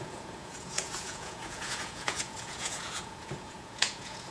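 A sheet of letter-size paper rustling faintly as fingers fold it and tuck a paper airplane's tip into a pocket, with a few sharp crinkles about 1, 2 and 4 seconds in.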